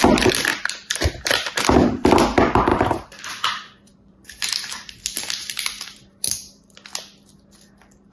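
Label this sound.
plastic wrapper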